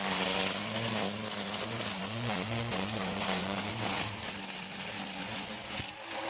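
Black & Decker 18V cordless string trimmer running with a steady electric-motor hum. The pitch dips briefly about two and a half seconds in, as the spinning line meets grass.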